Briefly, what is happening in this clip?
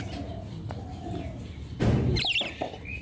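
Caged budgerigars chirping.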